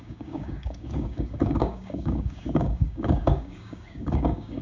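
Pit bull gnawing on a deer antler: irregular clusters of hard clicks and scrapes of teeth on antler, getting louder after the first second.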